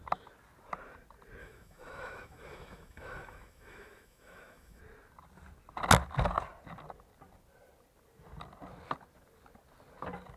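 A dog panting in quick, regular puffs, with one sharp, loud knock about five and a half seconds in.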